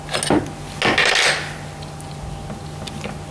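A few light metal clicks about half a second in, then a steel Allen key clattering down onto the tabletop, the loudest sound, a brief rattle that dies away within half a second.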